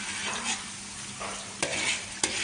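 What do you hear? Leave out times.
Metal ladle stirring and scraping through chili-shallot sambal paste frying in oil in a wok, with a light sizzle.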